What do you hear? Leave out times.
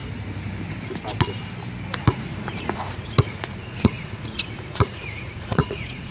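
Basketball being dribbled on a hard outdoor court.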